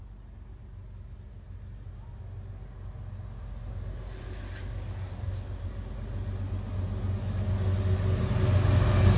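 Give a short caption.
Metro-North express train passing through the station without stopping: an MTA P32AC-DM diesel locomotive and seven Shoreliner coaches.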